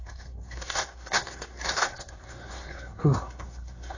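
Foil wrapper of a Pokémon TCG booster pack crinkling and tearing as it is opened, with a few sharp crackles about one and two seconds in.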